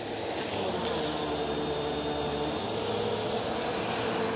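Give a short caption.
Bissell bagless upright vacuum cleaner running on carpet, a steady motor whine over a hum that dips in pitch now and then.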